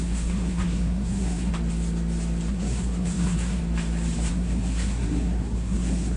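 Steady low hum of a room air conditioner, with a few faint ticks.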